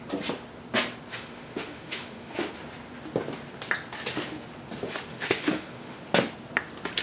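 Paper towel being handled and folded: a string of short, irregular rustles and clicks, the loudest about six seconds in.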